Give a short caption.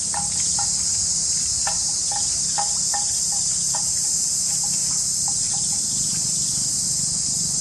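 Steady high-pitched insect chorus, with scattered short soft clicks from a water buffalo grazing close by.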